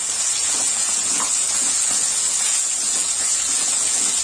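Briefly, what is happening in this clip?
Chopped onions, green chillies and curry leaves sizzling in hot oil in a kadai, a steady frying hiss.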